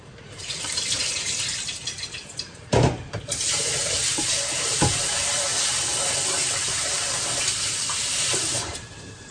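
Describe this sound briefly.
Kitchen tap running into a stainless steel bowl at the sink in three spells while rice is rinsed.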